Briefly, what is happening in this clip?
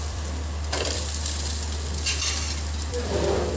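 Vegetable gram-flour (besan) cheela sizzling in oil on a hot iron tawa.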